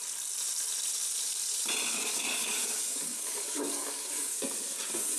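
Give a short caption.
Sliced onions sizzling as they fry in hot oil in an aluminium pot, with a steel ladle scraping and clinking against the pot as they are stirred.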